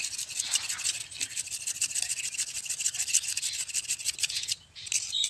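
A kitchen knife blade scraping along a thin bamboo stick in rapid, short, repeated strokes, shaving it down. The scraping breaks off briefly about five seconds in, then a few last strokes follow.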